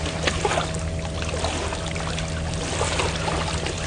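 Steady, low engine drone of a boat on the river, with a few faint clicks over it.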